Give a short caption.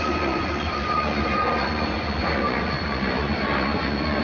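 Jet airliner passing overhead: steady engine noise with a faint whine that slowly falls in pitch.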